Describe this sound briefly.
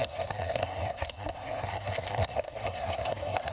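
Mountain bike descending a rough dirt trail, heard from a handlebar-mounted camera: a steady rush of wind and tyre noise with constant small knocks and rattles as the bike runs over the rough ground.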